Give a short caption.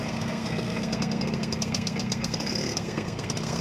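A long line of vintage Lambretta and similar scooters riding past one after another, their small single-cylinder two-stroke engines buzzing in a steady overlapping drone.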